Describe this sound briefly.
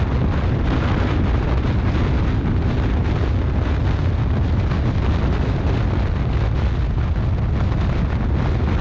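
Wind buffeting the microphone of a handlebar-mounted camera on a moving motorcycle, over the low rumble of the bike's engine. A loud, steady rushing noise, heaviest in the deep bass.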